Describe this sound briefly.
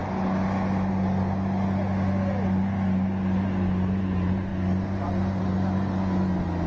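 Heavily loaded Iveco truck's diesel engine pulling steadily up a dirt ramp as the truck passes close by.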